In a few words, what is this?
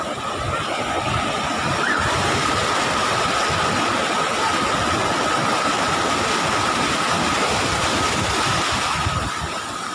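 ocean waves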